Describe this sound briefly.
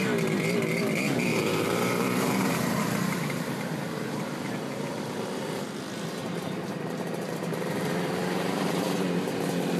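Air-cooled motorcycles riding past one after another, each engine revving up as it pulls away, the pitch rising through the gears.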